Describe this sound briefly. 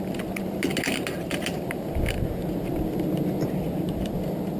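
Metal clicks and clinks of carabiners and a zipline trolley being clipped onto the steel cable, in two quick clusters.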